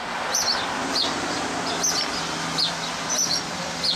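A small bird chirping repeatedly: short, high, falling chirps, one or two a second.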